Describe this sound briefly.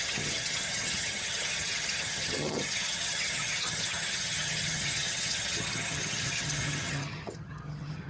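A few light clicks and knocks.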